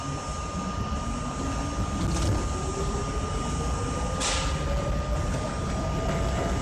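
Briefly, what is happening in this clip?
R32 subway car pulling out of a station and picking up speed into the tunnel.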